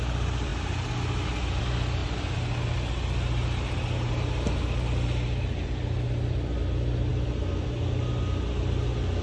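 Semi-truck's diesel engine running with a steady low drone, the rushing noise above it easing off near the end.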